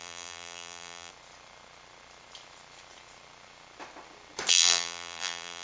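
Hair being backcombed with a comb: faint scratchy strokes, then one brief, loud rasp about three-quarters of the way through.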